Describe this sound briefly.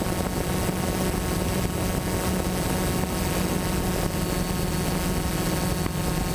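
DJI Phantom quadcopter's four electric motors and propellers droning, heard close up from the camera slung beneath it.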